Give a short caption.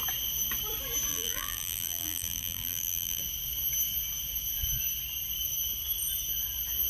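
Steady high-pitched drone of forest insects, several pitches held at once, over a low rumble of wind and riding noise.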